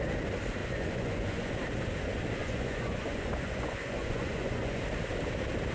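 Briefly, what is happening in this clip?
Steady murmur of a crowd of fireworks spectators over a constant rushing background noise, with no firework burst heard.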